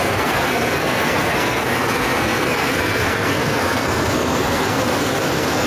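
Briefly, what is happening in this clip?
Fast-flowing floodwater rushing down a town street: a steady, unbroken rush of water.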